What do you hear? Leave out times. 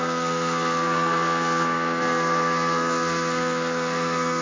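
Compressed-air paint spray gun hissing while spraying, over a steady electric hum made of several fixed pitches.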